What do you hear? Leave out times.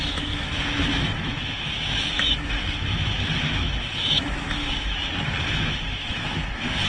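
Skis hissing and scraping through sun-softened snow on a downhill run, with wind buffeting the helmet camera's microphone.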